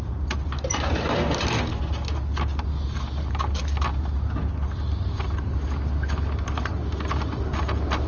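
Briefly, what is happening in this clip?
Metal lug nuts being spun onto wheel studs by hand, giving scattered small metallic clicks and clinks, over a steady low hum.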